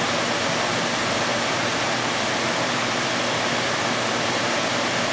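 Lampworking bench torch flame burning with a steady, even hiss.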